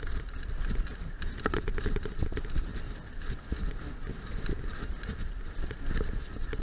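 Mountain bike rattling and knocking over a rough dirt trail on a fast descent, with a constant low rumble of wind on the microphone and a sharper knock about one and a half seconds in.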